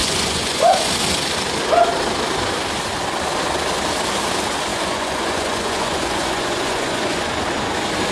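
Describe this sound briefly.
Stargate S6 automatic car wash running: its rotating brushes scrub the car with water spraying, a steady hiss.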